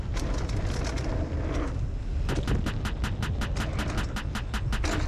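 Mountain bike riding fast down a trail, with wind buffeting the action camera's microphone. About halfway through there is a run of rapid, even clicks, about six a second, lasting some two and a half seconds.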